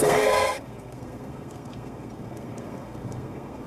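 A woman's voice briefly at the start, then a low, steady hiss of kitchen room noise with a few faint small ticks.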